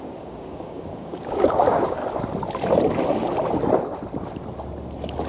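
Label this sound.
kayak paddle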